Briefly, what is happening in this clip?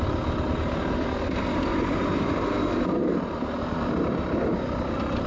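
Enduro dirt bike's engine, heard close from the rider's helmet, revving up and easing off again and again with the throttle while riding singletrack.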